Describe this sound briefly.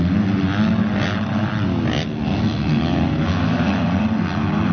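Several motocross dirt bikes racing up a hill together, their engines revving hard and changing gears, so the overlapping engine notes keep rising and falling.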